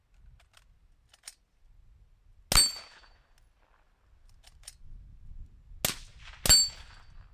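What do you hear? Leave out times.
Gunshots from an integrally suppressed 5.56 AR-15, a Gemtech Integra upper. There is a quick string of three shots.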